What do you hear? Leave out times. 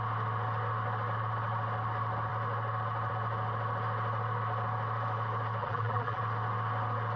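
Oliver tractor engine running steadily under PTO load, driving an Oliver 356 sickle-bar mower as it cuts roadside grass. The mower is working on its newly made wooden pitman arm.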